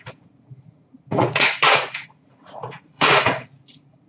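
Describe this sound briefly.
A cellophane-wrapped metal trading-card tin being unwrapped, handled and opened: a series of short, irregular crinkles, scrapes and clicks, in clusters with brief pauses between them.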